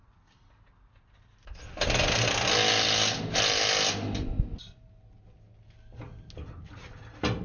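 A handheld power tool, hammering rapidly at a bolt on the grain dryer's sprocket drive, runs in a loud burst of about a second and a half, then a short second burst. After it come a few light metal clicks and a knock near the end.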